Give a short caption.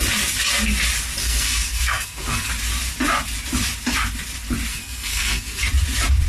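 Wooden spatula stirring and scraping food in a frying pan over a faint sizzle, in repeated short strokes.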